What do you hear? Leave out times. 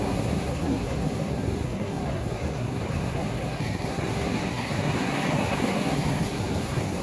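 Rough surf breaking onto a pebble beach.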